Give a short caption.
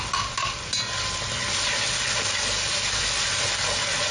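Chopped paste of shallots, garlic and Madame Jeanette pepper frying in hot oil.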